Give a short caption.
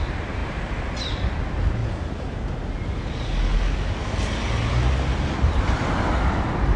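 Street ambience with a car passing.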